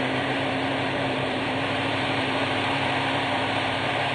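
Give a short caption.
An engine running steadily with machinery noise.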